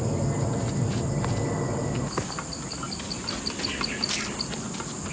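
Forest insects droning steadily at a high pitch, with a quick run of about a dozen high chirps in the middle and a few footsteps on a dirt trail. A deep rushing noise, the loudest sound, stops about two seconds in.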